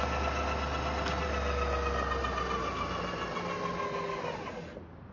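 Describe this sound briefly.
Southwestern Trak DPM mill's spindle running with a steady whine.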